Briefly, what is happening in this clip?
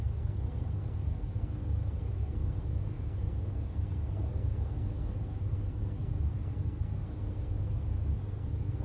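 Steady low rumble of background noise, with a faint even hum of steady tones above it.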